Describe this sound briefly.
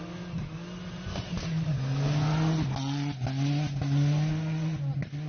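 Rally car at full throttle on a gravel stage, approaching and passing close. The engine revs up through several gear changes.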